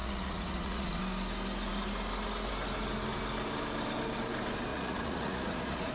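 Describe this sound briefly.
Diesel engine of a Mercedes-Benz truck carrying a Zoomlion 70-metre concrete pump, running steadily while it powers the boom hydraulics.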